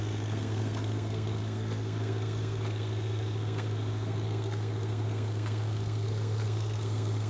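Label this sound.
aircraft engine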